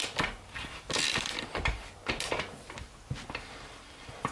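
Motorcycle rear axle nut being fitted and tightened on the wheel spindle: two short rasping bursts of metal working in the first second and a half, then scattered light clicks and knocks of tool and parts.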